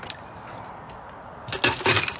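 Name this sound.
ice cubes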